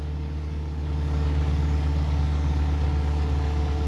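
Mini excavator's diesel engine running steadily, a little louder from about a second in.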